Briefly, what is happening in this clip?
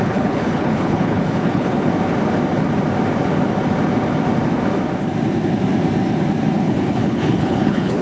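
Boeing 767-300ER cabin noise in cruise flight: a steady rush of engine and airflow noise heard from inside the cabin.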